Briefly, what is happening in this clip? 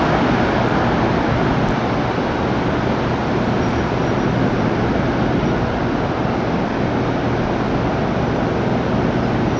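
Steady city traffic noise.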